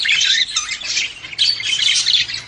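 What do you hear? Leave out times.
A group of caged budgerigars chirping and chattering continuously, with rapid high warbled notes and squawks.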